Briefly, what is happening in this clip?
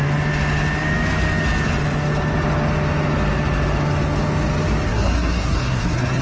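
Snowmobile engine running steadily as it travels across the ice.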